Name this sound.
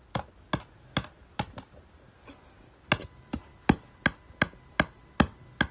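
tapping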